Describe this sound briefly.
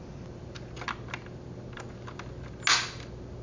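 Plastic wire retainers snapping into position on a Whirlpool dishwasher's main control board: two sharp clicks.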